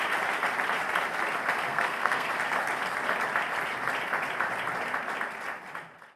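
Audience applauding, a dense run of many hands clapping that fades and stops about six seconds in.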